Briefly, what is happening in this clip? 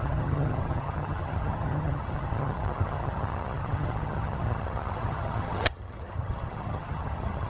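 Golf eight-iron striking the ball on a full approach shot.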